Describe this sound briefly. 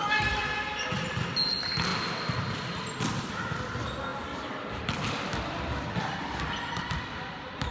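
Indoor volleyball rally on a gym court: players calling out and talking, and sharp slaps and thuds of the ball being hit and landing, repeated throughout. Short high squeaks, about four of them, likely sneakers skidding on the floor.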